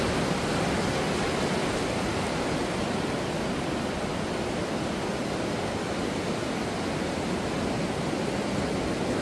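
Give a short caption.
Ocean surf breaking and washing up a flat sandy beach, a steady wash of noise without distinct separate waves.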